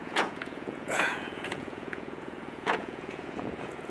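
A vehicle engine idling with a steady low pulse, with three brief clatters over it, about half a second in, a second in and near three seconds.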